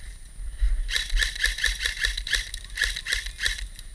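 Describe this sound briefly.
Airsoft gunfire: scattered single sharp shots.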